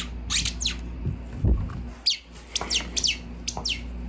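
Squeaky tennis-ball dog toy squeezed again and again, each squeak a short high note that falls in pitch, coming in quick runs of several a second. A single dull thump a little before the middle.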